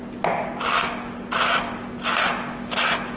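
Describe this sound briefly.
Kitchen knife chopping Oreo cookies on a wooden cutting board.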